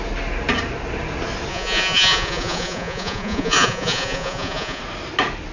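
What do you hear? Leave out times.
Knife blade drawn along the edge of a metal baking tray, cutting through thin rolled baklava dough.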